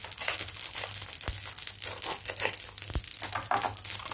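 Knife cutting through a crisp, butter-grilled sandwich, the toasted bread crunching in a quick run of short, irregular crunches.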